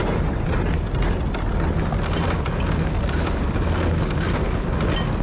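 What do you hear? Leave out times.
Small wheels of a loaded hand cart rolling over a concrete path, rattling with a continuous clatter of small irregular clicks and knocks over a low rumble.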